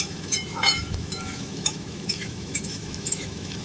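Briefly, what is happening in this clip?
Flat metal spatula scraping and tapping against a steel kadhai while stirring chopped onions frying in oil, which sizzle underneath.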